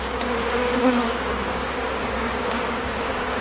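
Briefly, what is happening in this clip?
Honey bees buzzing in a steady hum around open hives.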